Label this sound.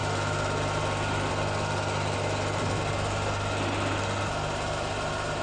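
hum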